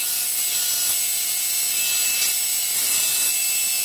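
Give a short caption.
Belt grinder running with a carbon-steel knife blade held against the belt at the platen.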